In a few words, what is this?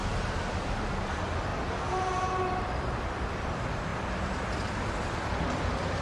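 vehicle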